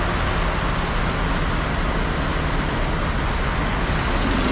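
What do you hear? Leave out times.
A fire truck's engine running steadily for the whole stretch.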